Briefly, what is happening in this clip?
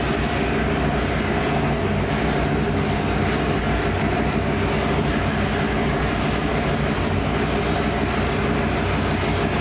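Roots-supercharged 572 cubic inch big-block Chevy V8 running steadily on the engine dyno, a loud, even rumble whose pitch does not change.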